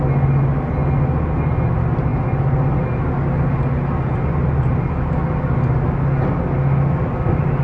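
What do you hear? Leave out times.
Steady low rumble of a diesel train engine running nearby.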